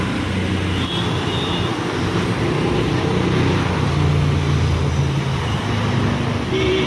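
Road traffic passing close by: the engines of vehicles, among them an auto-rickshaw and a car, running with a steady low hum, plus brief high tones about a second in and again near the end.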